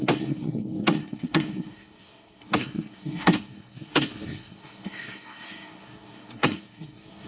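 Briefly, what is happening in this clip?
A staple gun firing staples through a plastic trough liner into the trough's edge.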